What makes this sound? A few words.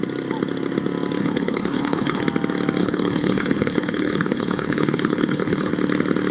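model airplane engine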